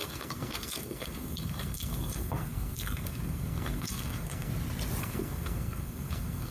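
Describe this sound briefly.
A person chewing a mouthful of juicy barbecue pork rib close to the microphone.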